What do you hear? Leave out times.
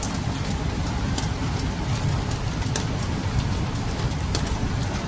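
Steady rain falling.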